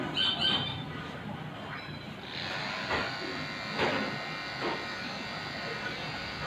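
Electric dog-grooming clippers buzzing steadily while trimming a shih tzu's paw, louder from about two and a half seconds in, with a few light clicks. A couple of short high squeaks come near the start.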